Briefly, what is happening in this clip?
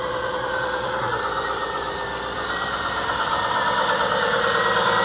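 Truck sounds.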